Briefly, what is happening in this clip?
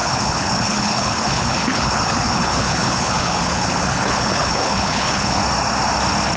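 Steady chorus of chirping crickets.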